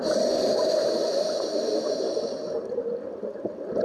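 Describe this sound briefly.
Scuba diver breathing through a regulator underwater.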